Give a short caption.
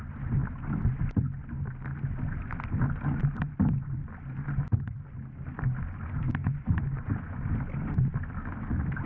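Surfski being paddled hard: water rushing along the hull under the bow, with repeated splashes of the wing-paddle blades entering and leaving the water on alternate sides.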